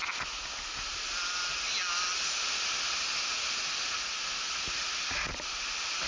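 Steady rushing of small lake waves breaking on a sandy shore, mixed with wind buffeting the camera's microphone in irregular low rumbles.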